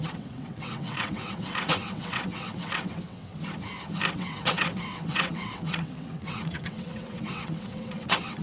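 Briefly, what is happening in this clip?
HP Envy Photo 7155 inkjet printer running its print-cartridge alignment after new ink cartridges are installed, printing the alignment page. A steady motor hum runs with frequent irregular clicks and ticks from the print carriage and paper feed.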